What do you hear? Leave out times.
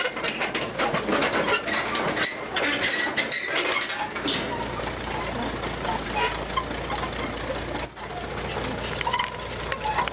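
Caterpillar D6 crawler dozer driving down off a trailer's ramps.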